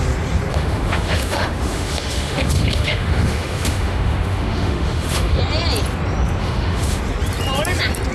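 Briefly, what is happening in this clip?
Open-air ambience: a continuous low rumble with faint voices of people talking.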